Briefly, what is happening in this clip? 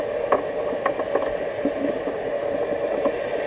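Underwater ambience heard through a GoPro's waterproof housing: a steady muffled hiss and hum.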